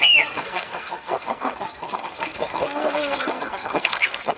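Mixed waterfowl calling at a pond: a brief high whistle about half a second in and a drawn-out honking call in the middle, over a busy patter of short clicks and chatter.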